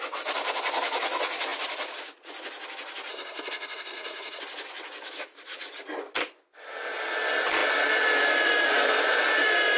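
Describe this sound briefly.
Compact router running steadily while cutting into plywood, with a high whine.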